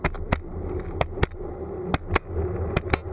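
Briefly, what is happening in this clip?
Plastic cruiser skateboard rolling on pavement, heard from right under the deck.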